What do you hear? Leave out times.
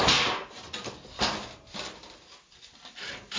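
Ribbed steel roofing panels being slid and set down on rough-cut wooden roof boards, with irregular knocks, rattles and scrapes.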